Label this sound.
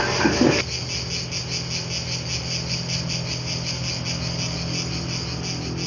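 insects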